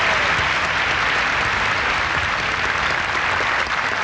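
Audience applauding, a dense steady clapping that welcomes a speaker to the podium.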